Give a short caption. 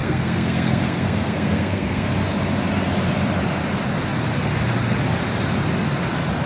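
Busy road traffic.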